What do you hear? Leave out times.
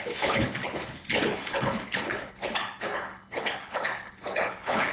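Alapaha blue blood bulldog sniffing and nosing at a wire puppy pen: short irregular snuffles and rustles.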